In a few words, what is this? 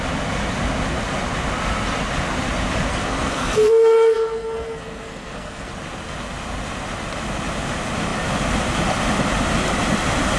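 paddle steamer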